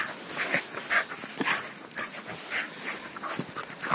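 Two Pyrenean Shepherd dogs play-wrestling in snow: faint scuffling and short noisy sounds, a few each second.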